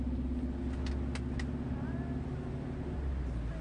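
Car cabin noise while driving in heavy rain: a steady low rumble of engine and tyres on a wet road, with a few sharp clicks about a second in.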